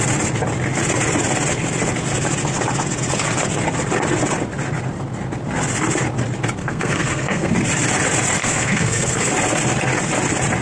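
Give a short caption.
Hands working potting soil and roots while repotting an aspidistra: soft rustling and crumbling of soil with many small clicks and knocks.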